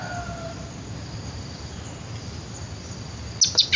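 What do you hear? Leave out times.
Caged kerak basi (a reed warbler) singing in loud bursts of rapid, harsh, high chattering notes.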